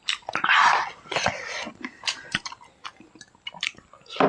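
Close-miked chewing and mouth smacking of people eating rice and chicken with their hands, with sharp wet clicks from the mouth.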